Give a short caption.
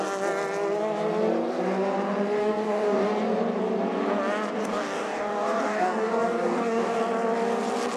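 Several TC Bonaerense race cars' inline six-cylinder engines running hard together.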